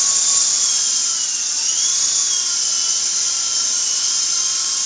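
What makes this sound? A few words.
RC helicopter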